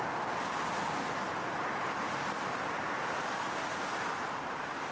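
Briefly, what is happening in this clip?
Multi-lane highway traffic.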